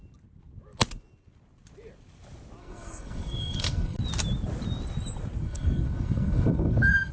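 Two shotgun shots at flying ducks, the first right at the start and the second about a second later. They are followed by rustling and handling noise as the gun swings down, with a few fainter clicks and thin high calls.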